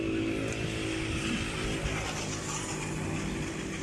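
A motor vehicle engine running steadily, a constant pitched hum that drops a little in pitch near the end.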